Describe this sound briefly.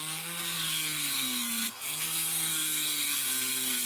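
Handheld rotary tool with a small abrasive cut-off wheel cutting a rusty steel rod, with a harsh grinding hiss. The motor's whine keeps dipping in pitch as the wheel bites and rising again as it eases off.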